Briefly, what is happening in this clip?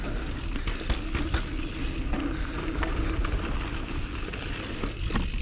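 Mountain bike ridden down a dirt singletrack: knobby tyres rolling over dirt, with the bike's chain and frame rattling in many small clicks, over a steady low rumble of wind on the microphone.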